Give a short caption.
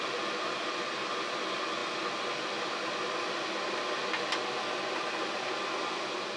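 Vent hood exhaust fan running steadily, a constant rush of air with a hum of several steady tones, pulling the etchant fumes out of the enclosure.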